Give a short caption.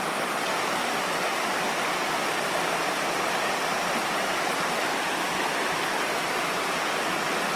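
Shallow rocky stream flowing over stones: a steady rush of running water.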